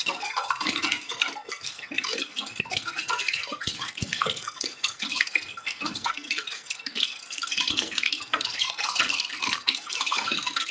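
Heavy rain with hail falling, a dense, steady patter of countless small hits on the ground and the leaves overhead.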